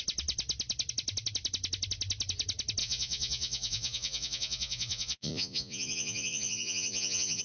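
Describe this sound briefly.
Small songbirds singing very fast, high-pitched trills of sharp repeated notes, the rapid 'tembakan' phrases of a bird-tutoring masteran recording, broken by short pauses.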